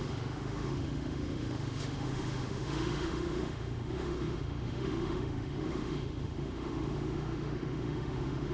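Dirt bike engine running as the bike rides along a bumpy dirt trail, its pitch rising and falling a little with the throttle, with a few knocks and rattles from the bike over the bumps.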